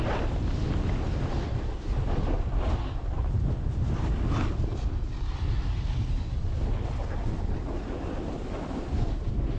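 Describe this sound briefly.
Wind buffeting the microphone during a fast downhill run, a steady low rumble, with swelling hiss and scrape of board edges carving across packed snow.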